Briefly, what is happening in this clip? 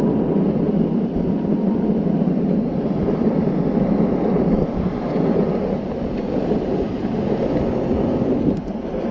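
Electric skateboard rolling over coarse asphalt, its wheels giving a steady road rumble.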